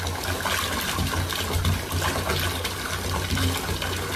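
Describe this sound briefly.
Bathtub tap running, water pouring from the spout into the tub in a steady rush with a low hum underneath.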